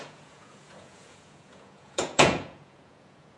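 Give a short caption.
An interior door being shut.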